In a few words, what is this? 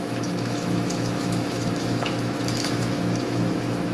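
pouring syrup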